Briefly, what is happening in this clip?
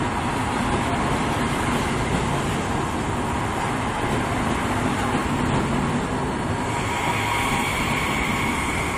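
Trains rolling slowly through a station, wheels running over the rails with some clicking from the joints. First a Frecciarossa 1000 (ETR 1000) electric high-speed train passes.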